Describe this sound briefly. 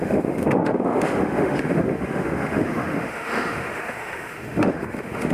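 Norco Aurum downhill mountain bike descending a dirt track: tyres rolling over dirt and leaf litter, the bike clattering and knocking over bumps, with wind buffeting the microphone.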